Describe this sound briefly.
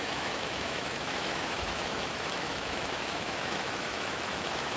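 Heavy rain falling steadily on a wet street and on an umbrella held overhead: a dense, even hiss that does not let up.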